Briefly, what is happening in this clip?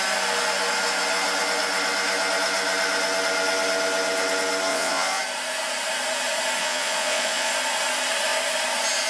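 CNC router spindle driving an end mill through aluminum as it cuts slots: a steady whine over cutting noise.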